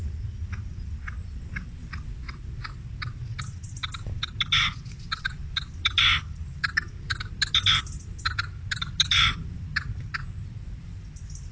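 A cat chattering at a bird: a run of short dry clicks, a few a second, swelling into louder clustered bursts in the middle and stopping about ten and a half seconds in.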